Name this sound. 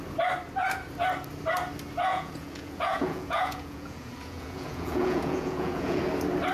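dog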